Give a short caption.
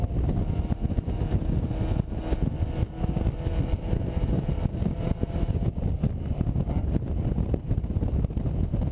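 Mazda MX-5's four-cylinder engine pulling hard on track.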